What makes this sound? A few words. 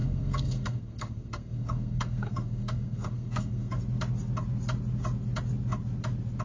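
turn signal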